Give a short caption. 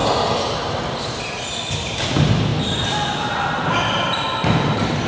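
Handball game sounds on an indoor court: the ball thuds on the floor and shoes squeak, with a few voices calling out.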